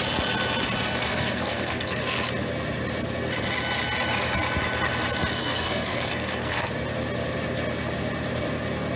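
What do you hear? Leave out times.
36-inch band saw running, its blade cutting furniture-grade pine boards, with a steady hum and a high ringing tone.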